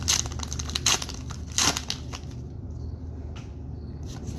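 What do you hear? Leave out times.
Trading card packs being handled: foil wrappers crinkling and tearing, and cards rustling and clicking against each other.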